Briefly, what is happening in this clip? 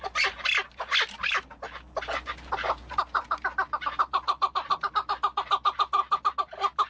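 Chukar partridge calling.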